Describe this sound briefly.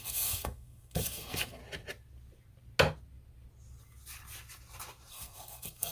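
A rolled card-game playmat being handled and unrolled on a table: scattered short rustles, scrapes and soft knocks, with quiet gaps between them.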